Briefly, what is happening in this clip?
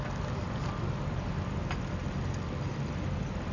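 Insects trilling steadily at a high pitch, a fast, even pulsing, over a steady low rumble.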